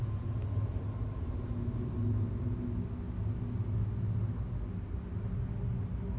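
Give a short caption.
Steady low rumble.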